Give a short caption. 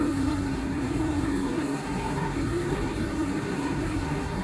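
Selexx Pal CNC router running: a steady machine whine over a rushing noise.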